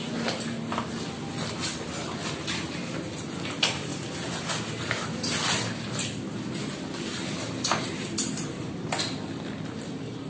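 Two people eating egg rolls: biting and chewing with scattered wet mouth clicks and smacks, and the paper wrappers crinkling as they are peeled back, most strongly a little before halfway.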